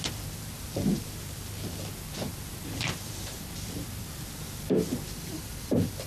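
Footsteps and handling noises in a small room as a man walks across it and opens a door: a few quick clicks at first, then scattered soft thuds, the loudest about four and a half seconds in.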